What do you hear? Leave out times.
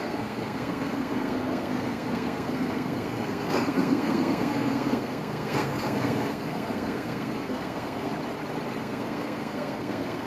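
Boat engine idling steadily while the boat is eased into the dock, with a few scattered knocks.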